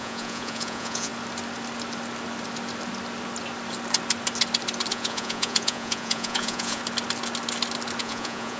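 Close-miked eating: chewing and mouth sounds with many small crisp clicks, thickest from about three and a half seconds in, over a faint steady hum.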